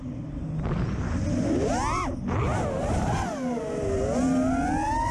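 FPV quadcopter's Stout brushless motors and Ethix propellers whining, the pitch swooping up and down sharply with the throttle and cutting out briefly twice, over wind rush on the onboard camera's microphone.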